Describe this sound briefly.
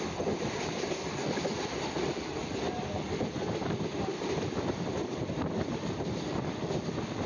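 Train running along the track, heard from aboard a coach: a steady, loud rumble and rattle of the wheels on the rails.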